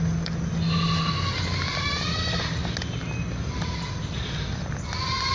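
A drawn-out, high-pitched animal call in the background, starting about half a second in and lasting about two seconds. It comes with two sharp clicks from a plastic seedling cell tray being handled.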